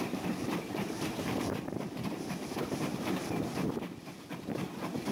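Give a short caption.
Steam-hauled heritage train heard from a passenger coach running along the line: a steady rumble and clatter of wheels on the rails, with rushing air. The loudness dips briefly a few times.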